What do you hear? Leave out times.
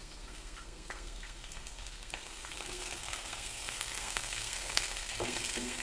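Chopped onions and green chillies sizzling in hot oil in a nonstick kadai, stirred with a spatula that scrapes and ticks against the pan now and then.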